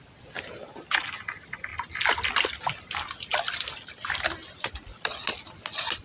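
Light splashing and sloshing of water as a fish strikes at the baited hook at the surface, with a few sharp clicks in the last two seconds.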